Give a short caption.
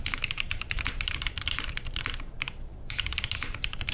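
Fast, continuous typing on a mechanical keyboard fitted with Gateron FC switches and GMK Deep Navy doubleshot keycaps: a dense run of key strokes, broken by a couple of brief pauses.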